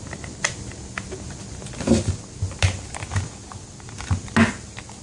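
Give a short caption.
Irregular sharp clicks and taps of a screwdriver working the screws of the Wild Willy 2's hard plastic transmission case while the case is handled.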